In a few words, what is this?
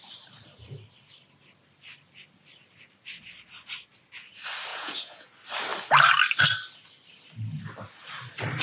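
rooster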